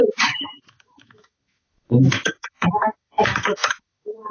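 Typing on a computer keyboard: short bursts of quick keystrokes with pauses between them.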